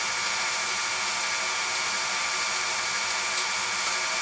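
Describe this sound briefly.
KitchenAid Artisan stand mixer motor running steadily with a whine of several steady tones as its beater works cookie batter in a glass bowl.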